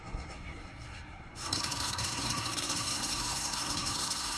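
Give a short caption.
VHS tape rewind effect.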